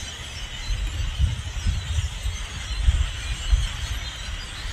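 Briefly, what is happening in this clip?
A huge flock of blackbirds calling all at once: a dense, steady chorus of many high-pitched calls, with gusts of wind rumbling on the microphone.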